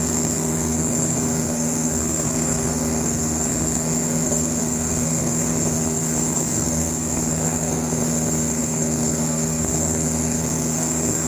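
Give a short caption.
Van's RV-7 light aircraft's piston engine and propeller droning steadily, heard from inside the cockpit, with a steady high-pitched whine over it.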